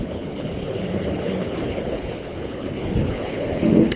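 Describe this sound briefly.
Rushing river water churning and splashing through a rotary screw fish trap's turning cone, with wind buffeting the microphone.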